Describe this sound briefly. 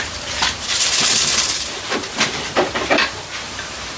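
Irregular rubbing and scraping.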